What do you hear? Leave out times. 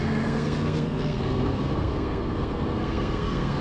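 Yamaha MT-09 SP's inline three-cylinder engine, heard from the rider's seat, repeatedly revving up under acceleration and falling back off the throttle for the bends.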